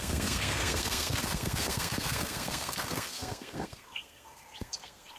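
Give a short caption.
A hippo charging through dry brush and dust.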